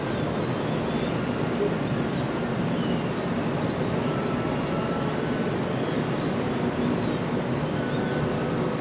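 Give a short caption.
Steady hum of city traffic across the river, with scattered faint bird chirps.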